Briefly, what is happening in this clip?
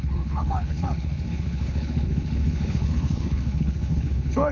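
A vehicle engine running loud and steady under load during a tow-strap recovery of a car stuck in soft sand.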